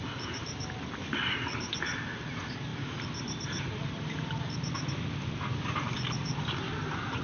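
Rural outdoor ambience: a steady high insect drone with short quick chirps repeating a little faster than once a second. A few soft clicks and crackles of eating crispy fried chili by hand, with a sharper crunch of a bite near the end.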